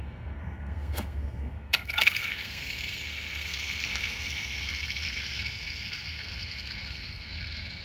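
A thrown chunk hits thin frozen pond ice with a few sharp clicks about a second in. The ice then rings with a long, high-pitched whirring that slowly fades over about six seconds, the chirping 'laser' sound of thin sheet ice set vibrating.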